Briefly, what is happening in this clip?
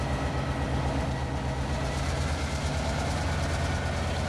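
Norfolk Southern diesel locomotive idling with a steady low drone. There are short bursts of air hiss.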